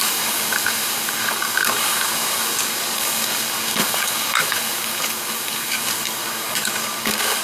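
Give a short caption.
Scattered small clicks and taps of a screwdriver working the set screws on a wooden radio's front knobs.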